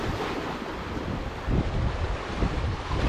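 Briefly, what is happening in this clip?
Small sea waves washing and splashing over shoreline rocks, swelling and ebbing in surges. Gusty wind buffets the microphone with a low rumble.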